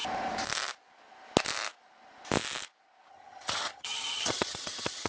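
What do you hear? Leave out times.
MIG welder crackling and sizzling as it lays tack welds and short beads on steel, in a series of bursts that stop and start.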